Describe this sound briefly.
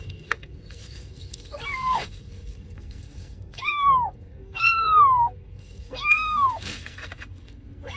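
Cats meowing: a series of separate drawn-out meows.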